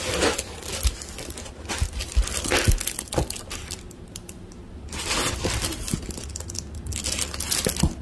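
The plastic film over a rolled diamond painting canvas crinkles and rustles in uneven bursts as the canvas is handled, with a few sharp clicks.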